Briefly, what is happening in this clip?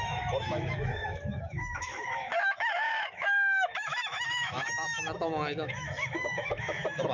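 Many gamecocks crowing over one another, with clucking between crows.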